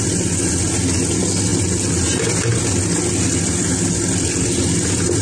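Tomato and onion masala sizzling steadily in a large aluminium pot while a slotted spoon mashes and stirs the softened tomatoes, with a few light knocks about two and a half seconds in.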